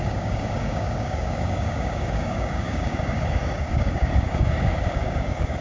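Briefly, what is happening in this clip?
Inland cargo barge's diesel engine running steadily as the vessel passes close by along the canal.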